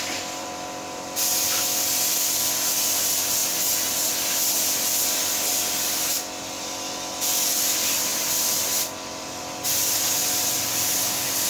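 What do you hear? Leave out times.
Paint spray gun hissing as it sprays paint onto a car door.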